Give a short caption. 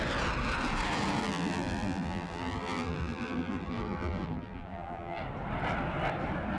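Blue Angels F/A-18 Hornet jet roaring low overhead.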